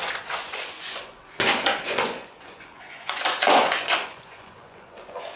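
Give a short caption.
Cardboard packaging being handled and torn open: several short bursts of scraping and ripping, separated by quieter pauses.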